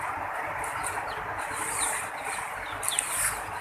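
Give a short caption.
A small bird chirping a string of short, quick, falling notes over a faint steady outdoor hiss.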